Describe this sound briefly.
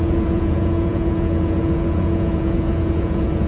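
Volvo B7TL double-decker bus driving at a steady speed, heard from inside on the upper deck.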